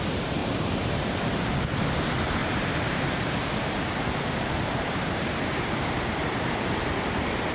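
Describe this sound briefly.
Steady rush of water, an even hiss.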